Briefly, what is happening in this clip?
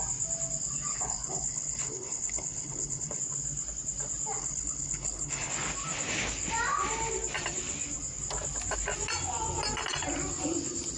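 Steady high-pitched chirring of insects, with a few sharp clicks from bamboo firewood being handled in a wood cooking fire.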